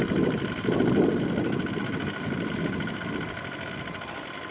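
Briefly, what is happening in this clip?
Single-cylinder diesel engine of a two-wheel walking tractor running under load as its cage wheels churn through a flooded, muddy rice paddy. The engine runs without a break.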